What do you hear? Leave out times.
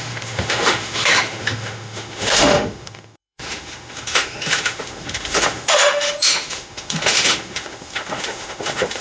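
Scattered knocks, clicks and rustles over a low hum.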